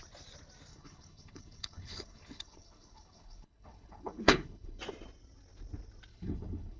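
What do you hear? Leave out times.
Close-miked eating sounds of rice and pork intestines being chewed by hand-fed mouthfuls: many small wet clicks and smacks.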